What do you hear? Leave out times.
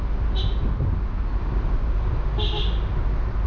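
Car driving along a road: a steady low engine and tyre rumble.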